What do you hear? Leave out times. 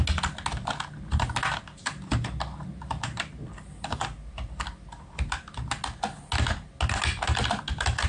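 Touch typing on a computer keyboard: quick runs of key clicks broken by short pauses.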